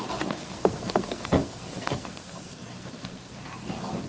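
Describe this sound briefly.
Purple construction paper being handled by hand as a box is pressed into shape.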